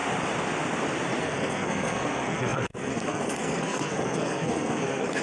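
Steady rushing, rain-like noise, with a few faint ticks.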